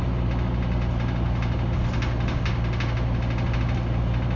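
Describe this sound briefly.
Scania K310UB bus's 9-litre five-cylinder diesel engine running, heard inside the passenger saloon.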